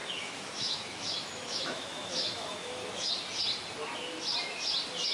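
Baby birds in a nest chirping: short, high peeps that drop in pitch, often in quick pairs, repeated about once a second, as the nestlings gape and beg.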